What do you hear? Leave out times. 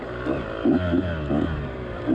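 Yamaha YZ85 two-stroke dirt-bike engine, heard close up on the bike, revving up and down constantly along a woods trail.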